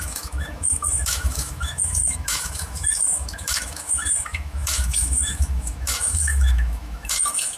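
Water trickling and dripping in a miniature water-wheel fountain, with a sharp drip or tick repeating about every second and a quarter.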